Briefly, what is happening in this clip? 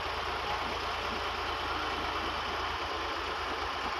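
Farm tractor's diesel engine running steadily under load as it pulls a trolley loaded with sand, with a low, even throb.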